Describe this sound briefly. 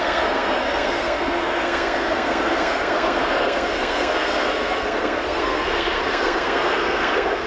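Jet engines of an Air France Boeing 777-200ER (GE90s) running close by: a loud, steady rush with a faint high whine.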